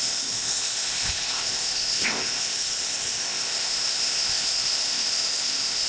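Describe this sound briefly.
Water jet from a garden hose spraying across a lawn: a steady hiss that swells and eases a little.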